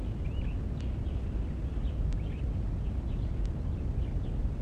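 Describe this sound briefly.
Small birds chirping in short, frequent calls over a steady low outdoor background rumble.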